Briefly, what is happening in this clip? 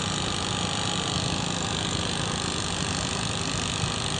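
Construction machinery running steadily with a mechanical drone.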